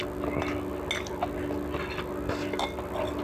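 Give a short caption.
A metal spoon clinking and tapping against ceramic bowls and a plate while eating noodle soup.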